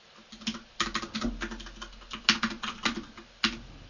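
Typing on a computer keyboard: a quick run of keystrokes that starts about half a second in and stops shortly before the end.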